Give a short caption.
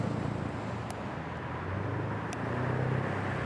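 Scania trucks, the R620 with its 16-litre V8 diesel among them, driving past with their engines running at a steady, low drone. A faint high whine rises and falls a few times over the engine noise.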